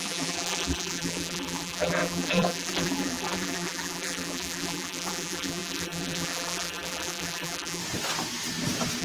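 Sliced potatoes frying in oil in a pan, a steady sizzling hiss, with a few short clinks or knocks about two seconds in and again near the end.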